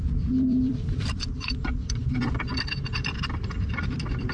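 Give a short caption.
Light metallic clicks and scrapes from black steel gas pipe being handled and turned by hand against its fittings.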